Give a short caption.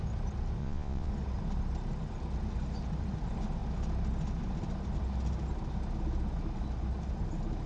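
Light single-engine aircraft's piston engine running steadily at low power, a low even hum with no change in pitch, before the power is brought up for takeoff.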